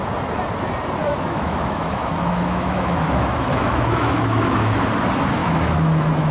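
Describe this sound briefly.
City street traffic: a steady hum of passing cars.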